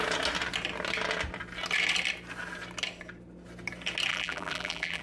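Roasted hazelnuts being poured into a plastic food processor bowl, hard nuts clattering and rattling against the plastic and the metal blade. The clatter eases briefly about three seconds in, then picks up again.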